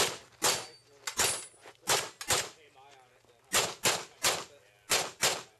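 Handgun fired in quick pairs and triples, about a dozen very loud shots, with breaks of about a second between strings.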